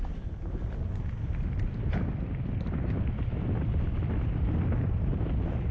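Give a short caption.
Wind rushing over a helmet-mounted camera microphone as a mountain bike runs down a dirt trail, with a steady low rumble and a few sharp clacks from the bike jolting over bumps.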